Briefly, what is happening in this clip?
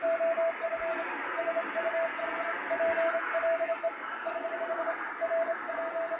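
Simulated shortwave Morse code (CW): a single keyed tone of about 650 Hz sending English plain-language telegram text in dots and dashes over a bed of radio static, with fading added. The sending includes the error signal, a run of eight dots, after which the word is sent again.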